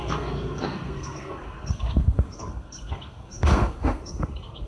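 Small birds chirping: short high chirps repeating throughout, over a low rumble. A few knocks, and a loud brief rustling burst about three and a half seconds in.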